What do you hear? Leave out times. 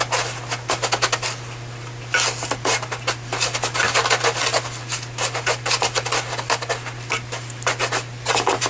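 Fingers pressing and rubbing pieces of marinated chicken breast into dry panko breadcrumbs in a stainless steel tray: crisp, scratchy crunching in irregular flurries with short pauses between.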